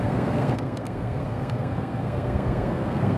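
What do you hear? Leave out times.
Vintage IRT Lo-V subway train rumbling steadily as it approaches on elevated track.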